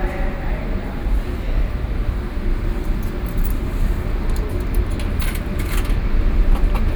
In the first floor lobby of the station, At the top of the track, After the train arrived at the station, Again, off-site Binaural recordings, Zoom H4n+ Soundman OKM II